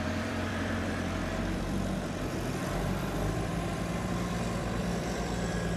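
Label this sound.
tractor engine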